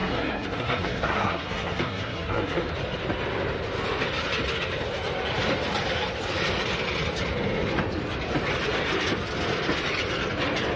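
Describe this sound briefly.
Freight train cars rolling along the track, their wheels clacking steadily over rail joints.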